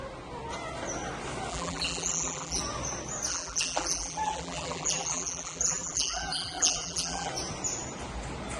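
A rapid run of short, high-pitched chirps, some falling in pitch, packed closely through the middle of the stretch.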